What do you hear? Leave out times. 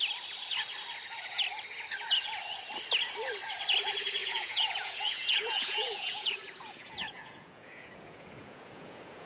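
Wild ambience: a steady, high insect trill like a cricket's.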